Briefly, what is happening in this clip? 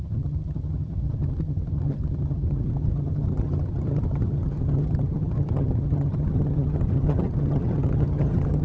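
Cabin noise of a Honda NSX at speed on track: its V6 engine mixed with wind and road noise.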